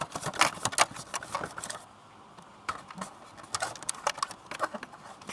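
A hand wiping and rubbing the inside of a New Bright RC car's plastic windshield, giving a quick run of clicks and knocks of plastic in the first two seconds, then scattered taps.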